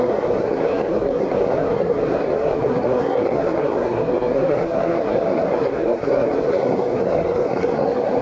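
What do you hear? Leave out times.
Steady in-flight noise of a Raptor 1600 FPV model airplane, heard through the GoPro Hero 3 mounted on the plane: an even, muffled noise of airflow and the plane's electric drive, with no change in pitch or level.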